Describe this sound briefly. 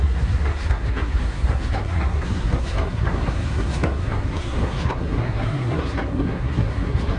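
Victorian Railways K-class steam locomotive K100 and its wooden carriages passing at close range.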